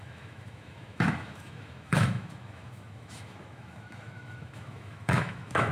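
Four sharp thuds of a football (soccer ball) being hit: two about a second apart, the second the loudest, then two more in quick succession near the end.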